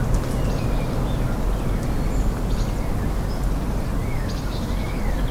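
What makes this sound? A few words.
birds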